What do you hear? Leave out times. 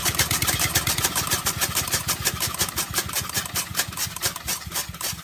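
Old stationary diesel engine running with a rapid, even beat, driving a belt-driven chaff cutter that chops green fodder.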